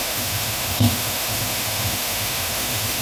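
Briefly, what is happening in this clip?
Prawns, squid and chicken sizzling in stock in a wok, a steady hiss.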